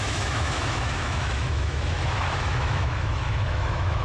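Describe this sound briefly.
Airbus A330-300's twin jet engines spooling up to take-off thrust.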